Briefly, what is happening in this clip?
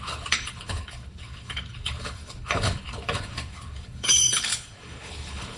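Wrenches clinking and scraping on the exhaust and underbody hardware of a BMW E21 as the muffler's fasteners are worked loose, in a busy run of small metal clicks.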